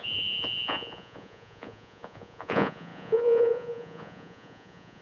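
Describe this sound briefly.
A passenger train departing.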